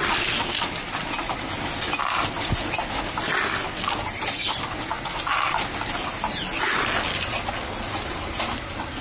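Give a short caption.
Racing pigeons in wire breeder cages stirring and flapping their wings, a string of short irregular flutters and scuffles, with some cooing.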